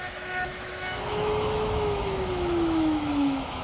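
Router with a straight cutting bit cutting out the waste between the fingers of a dovetail jig to form dovetail pins. The cutting noise picks up about a second in, and the motor's whine drops in pitch toward the end.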